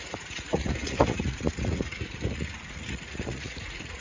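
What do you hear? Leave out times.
Outdoor ambience heard while cycling.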